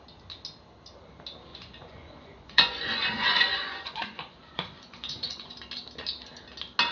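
Metal spatula scraping and sliding around the bottom of an aluminium pot of cooking oil, in two spells of about a second each, the first about two and a half seconds in and the second near the end, with a few light taps and clinks before them.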